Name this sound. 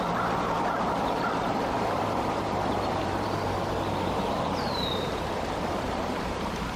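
bird call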